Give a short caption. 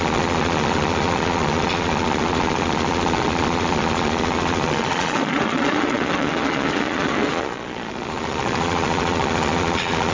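Diesel engine powering a hydraulic concrete hollow block machine, running steadily.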